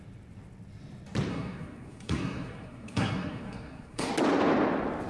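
Squash ball hits in an echoing court: a run of sharp knocks about a second apart, getting louder, the loudest near the end as the ball is served and strikes the walls.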